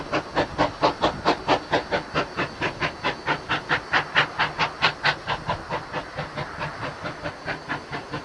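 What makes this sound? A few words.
steam locomotive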